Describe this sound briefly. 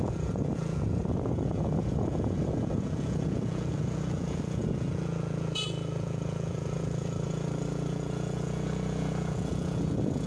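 Motorcycle engine running steadily at cruising speed while riding.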